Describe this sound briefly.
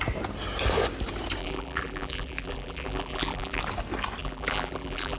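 Several people eating: chewing and crunching raw greens and kimchi.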